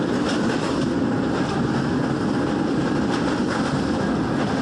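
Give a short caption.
Seoul Line 1 rheostat-control electric train running at speed, heard from inside the car.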